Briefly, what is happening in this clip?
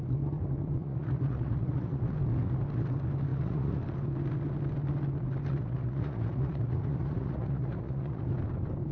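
Royal Enfield Classic 350's single-cylinder engine running steadily at highway cruising speed, heard from the rider's seat with wind noise on the microphone.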